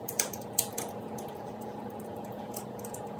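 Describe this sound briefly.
Small clicks and scrapes of metal scissor tips prying eyeshadow pans out of a plastic palette, the glue under them softened so the pans lift. The clicks are scattered and light.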